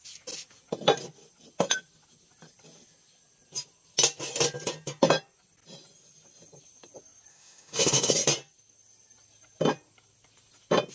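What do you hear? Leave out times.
Rusty steel brake shoes, roller chain and bearings clanking and clinking against each other and the wooden bench as they are tipped out and sorted.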